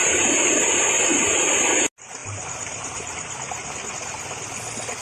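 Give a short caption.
Floodwater rushing across a village road in a loud, steady rush.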